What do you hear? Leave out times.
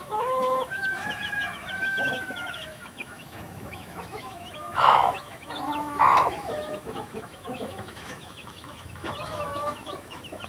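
Blue light Brahma mother hen clucking to her brood in scattered runs of calls, a few louder ones spread through, with chicks peeping softly in between.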